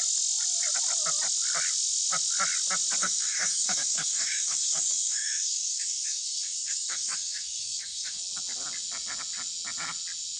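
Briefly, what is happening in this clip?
Steady high-pitched chorus of summer-night insects.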